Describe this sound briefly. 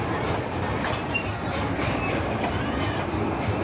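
Small amusement-park passenger train rolling past on a wooden trestle close by, its wheels clicking steadily over the rail joints.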